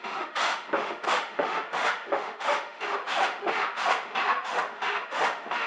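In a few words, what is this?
hand plane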